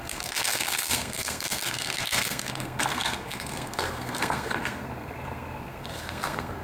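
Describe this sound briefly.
A small cardboard blind box being opened and its foil blind bag torn and crinkled by hand. There are two sharp snaps early on.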